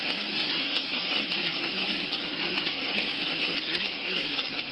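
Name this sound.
water noise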